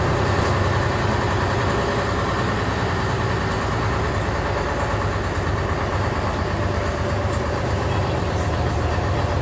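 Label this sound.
bus engine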